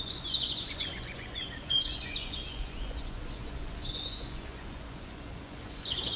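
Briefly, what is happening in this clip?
Several songbirds singing and calling, a dense run of short, high, twittering phrases that overlap one another.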